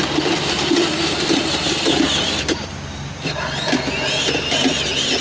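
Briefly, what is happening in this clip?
Electric drive motors and plastic gearbox of a Power Wheels Jeep running as the ride-on toy drives across grass, a steady mechanical whine whose pitch wavers, with small clicks and rattles.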